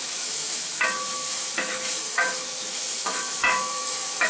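Sliced onions and capsicum sizzling in butter on a hot tawa with a steady hiss. A spatula stirring them clanks against the pan about six times, each strike ringing briefly; the loudest comes about two-thirds of the way in.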